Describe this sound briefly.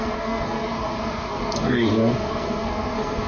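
A steady machine hum made of several held tones.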